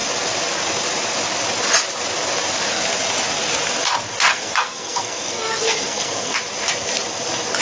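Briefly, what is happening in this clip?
Chicken, onion, mushroom and sliced green olive filling sizzling with a steady hiss in a frying pan.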